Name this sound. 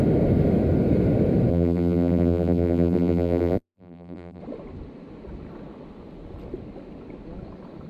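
river rapid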